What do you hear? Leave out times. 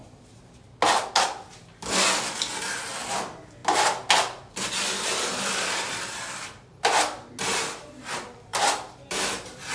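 A steel putty knife scrapes a gritty cement brown coat over tile and off a steel mud pan in repeated short strokes.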